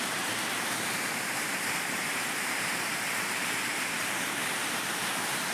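Heavy hailstorm: a dense, steady rush of hailstones pelting the ground, trees and corrugated tin roofs, with strong wind.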